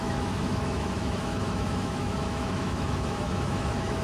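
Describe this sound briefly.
Steady drone of bakery machinery: a continuous low hum and rushing noise with a faint steady whine over it.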